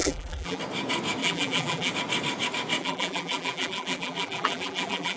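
A small hacksaw cutting through the plastic rear rim of a Canon EF-S 10-18mm lens in quick, even back-and-forth strokes, starting about half a second in.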